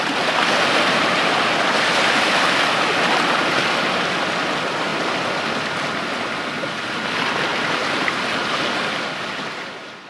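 Waves washing against the shore: a steady rushing of water that fades out near the end.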